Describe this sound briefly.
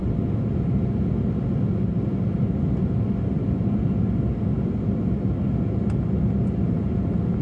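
Steady cabin noise of an Embraer E175 airliner in flight, heard from a window seat by the wing: the deep, even rush of its two GE CF34 turbofan engines and the airflow, with a faint steady tone above it.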